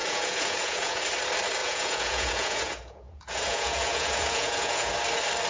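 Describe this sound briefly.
Battery-powered toy forklift's small electric motor and plastic gearing running.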